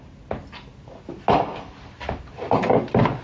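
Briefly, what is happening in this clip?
A few knocks and thuds.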